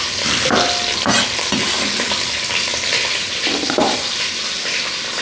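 Skin-on chicken thigh and leg pieces searing in oil in a pan, a steady sizzle. A few sharp knocks of a cleaver on a wooden chopping board and bowl cut through it.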